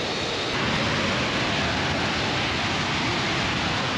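Fighter jet engines running on the runway: a loud, steady rush of jet noise that gets louder about a second in.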